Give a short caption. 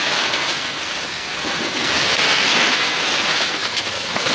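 Wind buffeting the microphone over the wash of the sea, with rustling of spinnaker cloth and lines as the asymmetrical spinnaker is hoisted and pulled out of its sock.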